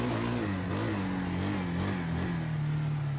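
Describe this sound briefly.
Kawasaki ATV engine running under way on a trail.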